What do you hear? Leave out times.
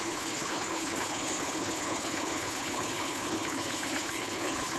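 Car engine idling steadily during engine diagnostics.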